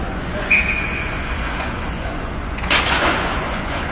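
Ice hockey play echoing in an indoor rink: a short high ringing ping about a second in, then a loud sharp bang with a reverberant tail about three seconds in, over steady arena background noise.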